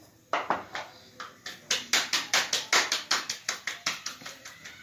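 Roti dough being slapped back and forth between the palms to stretch it into a phulka: two pats, then a quick run of about five sharp pats a second that grows louder and then fades.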